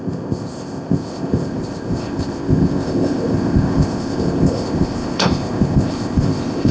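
Marker pen writing on a whiteboard: faint, irregular strokes and taps as words are written, with one sharper click about five and a half seconds in, over a steady low hum.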